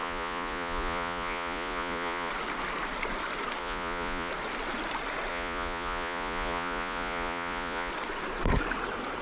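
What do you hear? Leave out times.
Trout stream running, the water rushing and gurgling.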